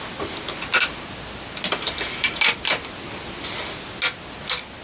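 Weihrauch HW57 underlever spring air rifle being cocked and handled: a string of sharp metallic clicks from the lever and action, the loudest about two and a half and about four seconds in.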